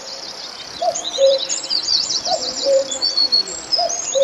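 Common cuckoo calling its two-note "cuck-oo" over and over, about one call every second and a half, the second note lower. Small songbirds sing fast, high trills and chirps throughout.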